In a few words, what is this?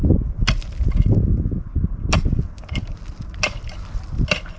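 pickaxe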